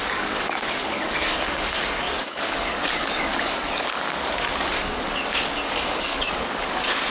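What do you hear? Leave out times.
Animal calls: many short, high chirps scattered over a steady hiss.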